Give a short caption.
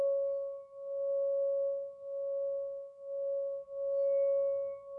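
Singing bowl sung by circling its rim with a wooden striker.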